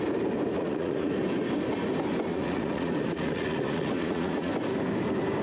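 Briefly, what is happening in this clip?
Freight train of tank cars and covered hoppers rolling past close by: a loud, steady rumble and rattle of steel wheels on the rails.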